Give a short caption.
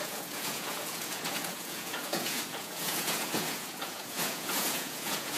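Foil (mylar) helium balloons crinkling and rustling as a kitten caught among them shifts them about on the floor, a soft continuous crinkle with many small crackles.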